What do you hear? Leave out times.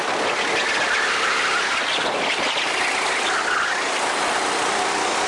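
Go-kart engines running at speed, their pitch rising and falling with the revs, over a steady rush of noise.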